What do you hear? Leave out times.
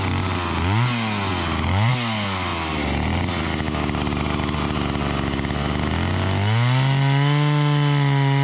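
Two-stroke chainsaw running at full throttle as it cuts into a standing tree trunk.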